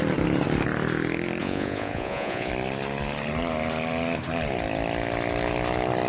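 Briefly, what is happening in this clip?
A nearby vehicle engine accelerating.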